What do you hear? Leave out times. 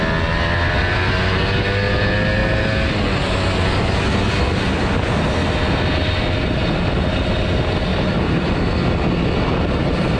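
Kawasaki Ninja motorcycle engine running while riding.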